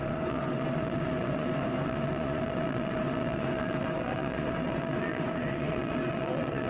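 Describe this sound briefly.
Slurry dump station machinery running with a steady drone and a constant whine as its bin tilts.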